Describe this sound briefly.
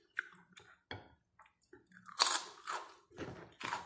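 Close-miked slurping and chewing of chicken noodles: many short smacking mouth sounds.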